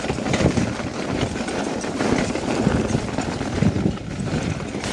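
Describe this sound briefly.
Electric mountain bike rattling and clattering over a rocky, rutted trail, its tyres rolling over loose stones and the frame and parts knocking on every bump. Among the clatter is a rattle that the rider takes for something having come loose.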